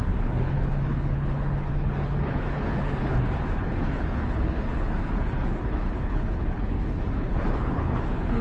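Car being driven, heard from inside the cabin: steady engine and road noise. A steady low hum holds for about three seconds near the start, then fades back into the noise.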